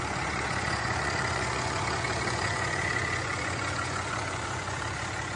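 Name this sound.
diesel engine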